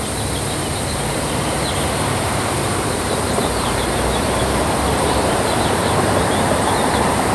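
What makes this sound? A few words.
rain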